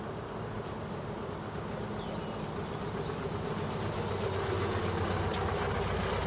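Engine of an arriving classic vehicle running at low speed and steadily growing louder over the second half as it draws closer.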